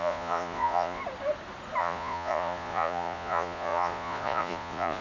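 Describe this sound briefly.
A pack of boar-hunting dogs yelping and baying in many overlapping high voices, short cries rising and falling one after another, as the hounds chase a wild boar.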